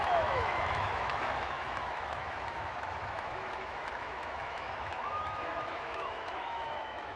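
Large ballpark crowd applauding and cheering for a home run, loudest at first and easing off gradually, with faint voices and a few whistle-like calls in the crowd noise.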